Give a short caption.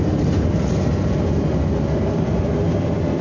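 Inside a Belkommunmash BKM 321 trolleybus under way: a steady rumble of tyres and body, with a faint whine from the electric drive holding near one pitch and drifting slightly, and occasional light clicks and rattles.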